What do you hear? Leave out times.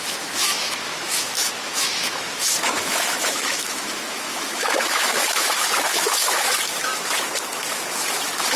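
Shallow river water splashing as a hooked Atlantic salmon is brought in and handled.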